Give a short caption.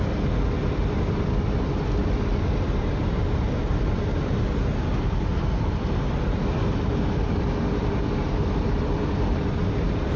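Steady road noise inside a moving car's cabin: tyres rumbling on the concrete road deck and the engine running with a faint steady hum.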